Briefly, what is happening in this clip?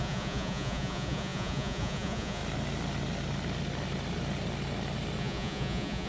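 Honda HSS928 two-stage snowblower's single-cylinder engine running steadily under load while its auger and impeller throw heavy wet snow and slush.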